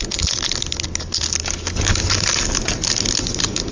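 Foil booster-pack wrappers and trading cards being handled: an irregular run of quick crinkles and rustles.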